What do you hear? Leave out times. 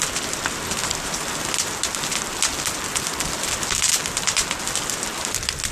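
Wood fire crackling.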